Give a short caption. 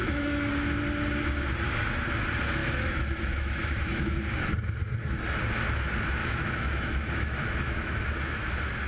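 Yamaha Raptor 700's single-cylinder four-stroke engine under full throttle.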